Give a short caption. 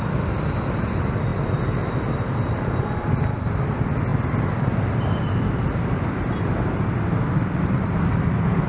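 Steady road traffic noise, mostly motorcycles and cars running, with a strong low rumble.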